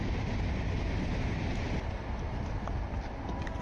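Steady rumbling wind noise on the microphone, with a faint click near the end.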